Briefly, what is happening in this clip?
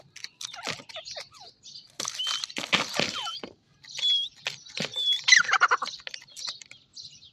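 Grey francolin calling in bouts of high, chirping calls.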